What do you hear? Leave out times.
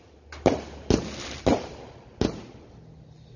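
Consumer fireworks going off: a long irregular series of sharp bangs and crackling pops.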